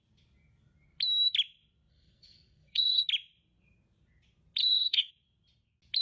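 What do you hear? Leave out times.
Caged red-headed prenjak singing in the 'ngalun' style.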